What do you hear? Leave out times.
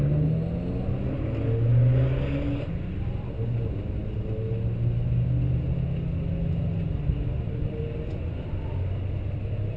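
Mazda MX-5 Cup race cars idling in pit lane, a steady low engine note.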